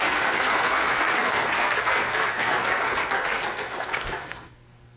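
Audience applauding: many people clapping at once, fading away a little over four seconds in.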